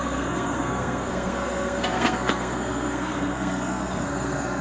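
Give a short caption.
Sumitomo hydraulic excavator's diesel engine running steadily with an even hum.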